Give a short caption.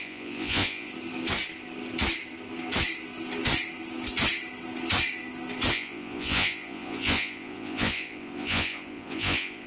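Automatic band saw blade sharpener grinding one tooth at a time.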